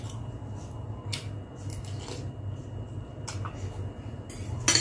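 Close-up eating sounds of a person chewing chicken noodles: a few short, wet mouth clicks and smacks, the sharpest near the end, over a steady low hum.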